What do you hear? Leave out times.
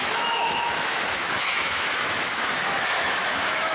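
Hockey crowd in an ice rink cheering and shouting, a steady wash of crowd noise with scattered short yells.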